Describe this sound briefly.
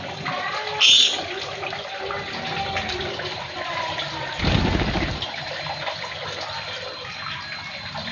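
Pet parrots calling.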